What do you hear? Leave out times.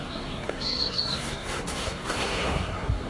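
A knife cutting through raw meat on a wooden cutting board: scraping and rubbing strokes.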